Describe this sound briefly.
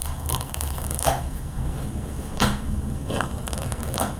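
Paper tear strip being ripped off the seal of an iPhone 13 mini retail box.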